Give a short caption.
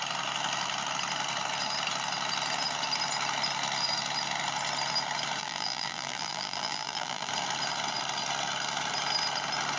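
Fowler Challenger 22 crawler tractor's engine running steadily as the machine tracks across stubble, pulling a disc harrow.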